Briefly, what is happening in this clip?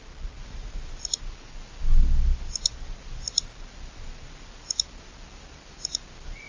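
Computer mouse button clicking.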